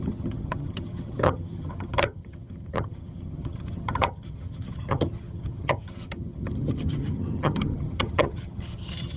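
Plastic dome light lens of a 1997 Toyota Camry being pressed into its housing, giving a string of sharp, irregular plastic clicks and taps as it is worked into place, over a steady low hum.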